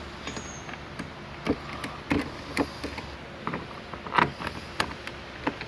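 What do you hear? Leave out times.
Phillips screwdriver driving the mounting screws of an RV Lock keyless door handle into an RV entry door: irregular small clicks and knocks of the bit and the handle body, over a steady low hum.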